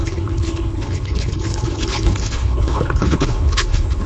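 Plastic packaging rustling and crinkling as wrapped items are handled in a cardboard box, with a few sharp crinkles and taps about three seconds in.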